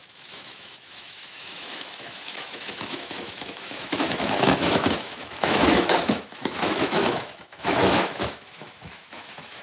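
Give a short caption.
Thin plastic bag crinkling and rustling in repeated bursts as it is handled and played with.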